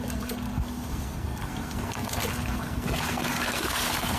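Water splashing and sloshing as a person climbs into an inflatable float tube in shallow water and kicks her feet, loudest about three to four seconds in.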